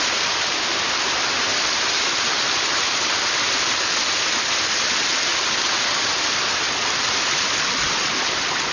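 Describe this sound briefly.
Mountain stream water rushing steadily over rock down a small waterfall.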